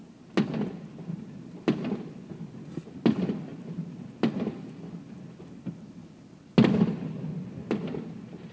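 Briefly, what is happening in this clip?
Aerial firework shells bursting in a string of sharp bangs, each trailing off in an echoing rumble.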